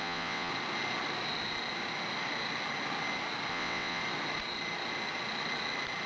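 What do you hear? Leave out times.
Small electric coaxial-rotor RC helicopter hovering: its motors and twin rotors whir steadily with a high-pitched whine.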